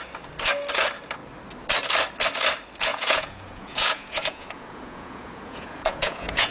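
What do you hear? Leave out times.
Lilliput child's toy typewriter being typed on. Its type-bar keystrokes clack in quick irregular runs of several strokes, with short pauses between runs.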